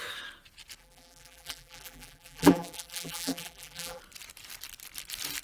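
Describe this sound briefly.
Plastic sheeting crinkling under the hands, with small clicks of a ratchet and socket turning the adjustment screw on an Aisin AW55-50SN transmission solenoid.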